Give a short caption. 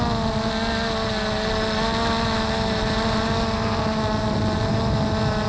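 Blade 350 QX2 quadcopter's four brushless motors and propellers whirring steadily in flight, heard from the camera on board, their pitch wavering slightly as the motors adjust.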